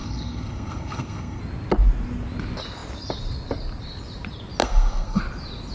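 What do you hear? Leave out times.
Axe splitting firewood on a chopping block.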